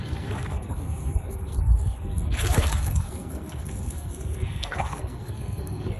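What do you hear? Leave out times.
Dark domestic duck quacking in several short runs of calls while swimming on a pond, over a low rumble.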